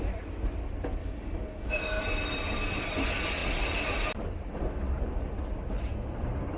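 White Pass & Yukon Route narrow-gauge train running with a steady low rumble. About one and a half seconds in, its steel wheels squeal high and loud against the rails for a couple of seconds, then stop suddenly.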